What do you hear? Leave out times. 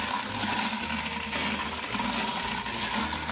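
Glass marbles clattering as they tumble out of a turning plastic toy cement-mixer drum and roll down its plastic chute, a continuous stream of quick clicks against each other and the plastic.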